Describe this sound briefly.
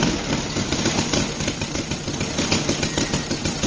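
Saito FG-60R3 60 cc three-cylinder radial petrol engine with spark ignition, driving a 20x10 propeller. It idles steadily.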